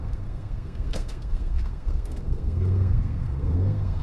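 Low, steady rumble of a fishing boat out on open water, with a sharp knock about a second in.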